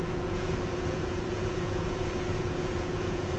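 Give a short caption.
R62A subway train running steadily, heard from inside the lead car: a continuous rumble of wheels on rail with one constant steady hum. Three short high hisses cut through it.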